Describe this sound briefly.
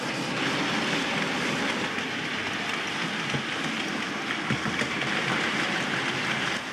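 Model goods train running on the layout's track, an OO gauge Bachmann LMS Class 2 2-6-0 locomotive hauling a rake of wagons: a steady rolling rumble and rattle of small wheels on rails, louder at times as the train comes nearer.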